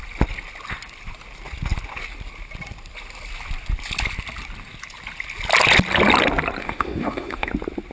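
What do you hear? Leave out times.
Muffled water sounds recorded with the microphone underwater while swimming: gurgling and sloshing with scattered sharp clicks and knocks.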